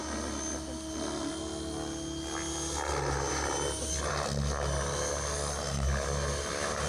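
Radio-controlled model helicopter flying aerobatics: a steady whine from its motor and spinning rotors, with several loud swells of blade noise from about halfway through as it manoeuvres.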